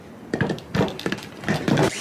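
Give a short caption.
A metal spoon clinks and scrapes against the glass bowl of a small electric food chopper in quick irregular runs of taps.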